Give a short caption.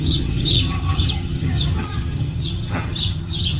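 Sparrows chirping in quick, irregular short chirps, mixed with wing flapping.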